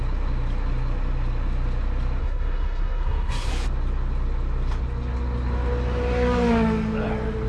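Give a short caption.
A 1988 Mack CF fire truck driving, heard from inside the cab: a steady low rumble of engine and road.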